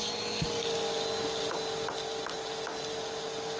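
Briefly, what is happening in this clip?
Vacuum cleaner motor running steadily while its hose and crevice nozzle suck up a pile of small, hard, crunchy debris, which clicks and crackles as it rattles up the hose.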